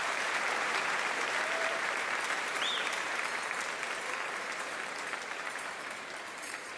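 Concert audience applauding, slowly fading, with a short whistle from the crowd about two and a half seconds in.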